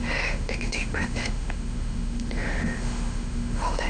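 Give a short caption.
Close-miked soft whispering in short breathy phrases, with many short sharp clicks between them, over a steady low hum.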